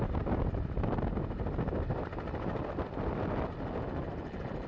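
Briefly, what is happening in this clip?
Light helicopter hovering low over the ground, its rotor and engine running steadily.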